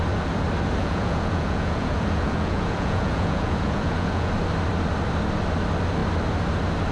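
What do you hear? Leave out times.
Steady cockpit noise of a Beechcraft Premier I business jet cruising near its 320-knot limit: rushing airflow over a low, even hum from the turbofans.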